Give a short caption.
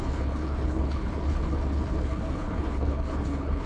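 A vehicle's engine running with a steady low rumble and a faint steady hum, heard from inside the cab while driving over snow.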